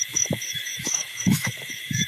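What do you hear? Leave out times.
Night insect chorus: a fast, evenly pulsing high trill over a steady high hum, typical of crickets. Irregular soft low thumps come and go throughout.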